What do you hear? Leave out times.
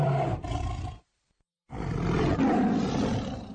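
Tiger roaring and growling loudly, one deep roar after another.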